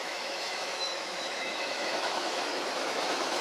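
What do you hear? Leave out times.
Autorack freight cars rolling past on steel wheels: a steady, loud rolling noise of wheels on rail, with a few faint, brief high squeals.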